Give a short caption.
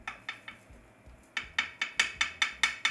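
A spoon clinking and tapping as it scrapes pancake batter out of a mixing bowl into a cast-iron skillet. There are a few clinks.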